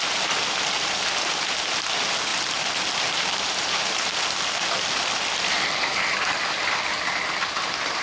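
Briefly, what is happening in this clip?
Heavy hail and rain pelting a paved yard: a dense, steady clatter of countless hailstones and drops striking the ground.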